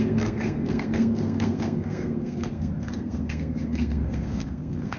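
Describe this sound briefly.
Small children's scissors cutting folded origami paper.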